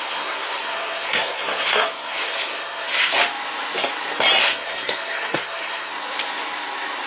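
Thin steel sheet-metal pieces being set down and handled on a workbench, making a handful of sharp clanks and clinks between about one and five and a half seconds in, over a steady faint hum.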